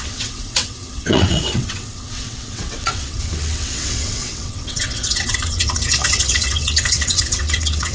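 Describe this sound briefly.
Meat broth dripping and trickling through a plastic sieve into a pot.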